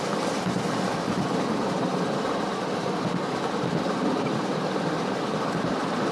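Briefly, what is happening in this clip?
A 1½-inch-scale live steam train on 7½-inch-gauge track, running steadily with its wheels clicking over the rail joints.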